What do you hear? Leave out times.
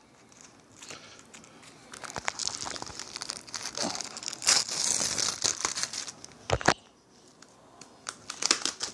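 Plastic shrink wrap crinkling and tearing in irregular bursts as it is pulled off a hardcover book, with a couple of sharp knocks from the book being handled.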